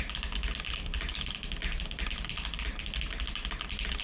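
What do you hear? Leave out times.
Continuous typing on a 7V custom mechanical keyboard with Alpaca V2 linear switches lubed with 205g0, GMK keycaps, a polycarbonate plate and gasket mount. The keystrokes come in a dense, even stream, broken by a few short pauses.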